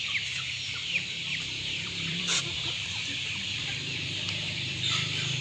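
A flock of chickens peeping and clucking: a steady, dense chatter of many short, high calls.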